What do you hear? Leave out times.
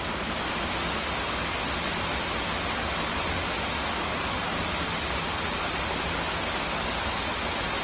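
Small garden waterfall and falling rain making a steady, even rushing hiss that never breaks.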